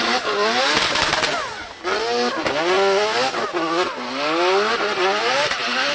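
Mazda 26B four-rotor twin-turbo rotary engine revving up and down over and over while the rear tyres spin in a smoky donut. The revs drop sharply about one and a half seconds in, then climb and fall several times, with a sharp crack near the end.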